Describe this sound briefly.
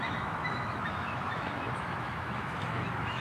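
Birds calling over and over, short repeated calls, over a steady low hum.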